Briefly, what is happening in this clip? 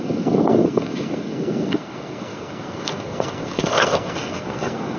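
Footsteps walking through dry fallen leaves and grass, heard as scattered, uneven steps.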